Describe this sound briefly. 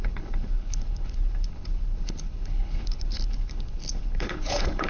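Scattered light clicks, taps and rustles of plastic chin-strap parts and nylon webbing being handled against a football helmet, as the stock chin strap is worked out of the helmet's chassis strap system.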